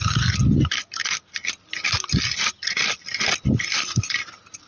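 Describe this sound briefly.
Dry grass and fallen leaves crackling and rustling.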